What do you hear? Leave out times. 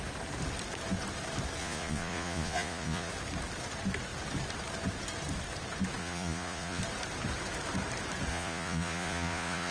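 Heavy rain from a supercell thunderstorm falling steadily.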